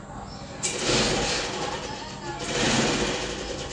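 Plastic zip-lock freezer bags rustling and crinkling as they are handled and pressed flat, in two stretches of rough noise, the first starting about a second in.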